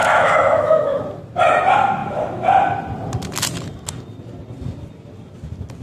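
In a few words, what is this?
dog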